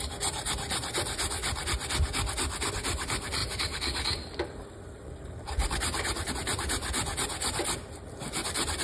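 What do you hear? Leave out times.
Fresh ginger root rubbed on a flat stainless-steel hand grater: quick, even rasping strokes in runs, with a few short pauses.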